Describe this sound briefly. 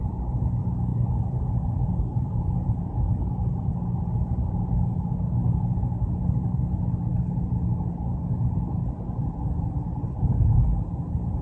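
Steady low rumble of a car heard from inside its cabin.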